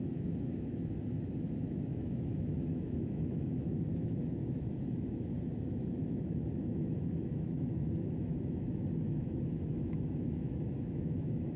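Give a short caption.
Airbus A320 cabin noise on descent: a steady, loud drone of the jet engines and the airflow over the fuselage, heard from inside the passenger cabin by the window.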